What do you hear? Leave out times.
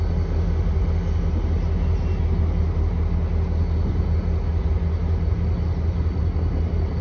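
Diesel-electric locomotives idling with a steady, deep engine drone and no change in pitch.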